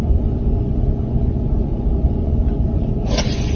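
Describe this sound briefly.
Steady low rumble of a car's engine and road noise heard inside the cabin while driving slowly, with a couple of faint clicks.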